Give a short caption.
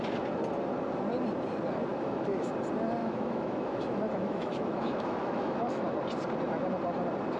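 Steady airliner cabin noise inside a Boeing 777-300ER.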